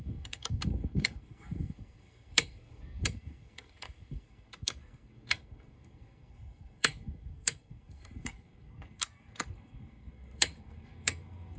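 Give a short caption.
Click-type torque wrench being worked around a car's wheel nuts.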